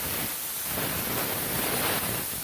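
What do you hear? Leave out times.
Compressed-air blow gun hissing steadily as it blows sanding dust off a car body panel, easing off briefly several times.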